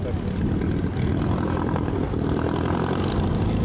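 Engine and propeller drone of a Klemm 35D light monoplane, with its inverted four-cylinder Hirth engine, on landing approach. The drone grows louder as the aircraft nears, from about one and a half seconds in.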